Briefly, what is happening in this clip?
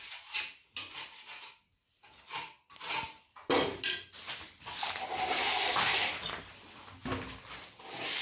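Steel plastering trowel scraping over a plastered wall and tapping on the hawk.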